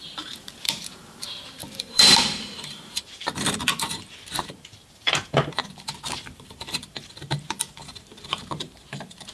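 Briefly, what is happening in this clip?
Angle grinder running and grinding the demolition hammer's steel barrel, its pitch dipping again and again as the disc bites in.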